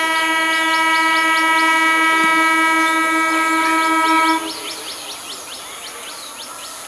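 Electric multiple unit (EMU) local train sounding its horn as it approaches: one long steady blast of about five seconds that cuts off suddenly. Faint chirping runs behind it.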